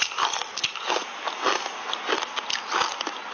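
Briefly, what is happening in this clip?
Hard cola ice bars thickly coated in matcha powder being bitten and crunched between the teeth: many sharp cracks and crackles in quick succession.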